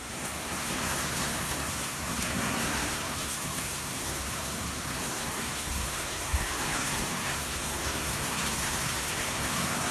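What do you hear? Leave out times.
Heavy typhoon rain in strong wind.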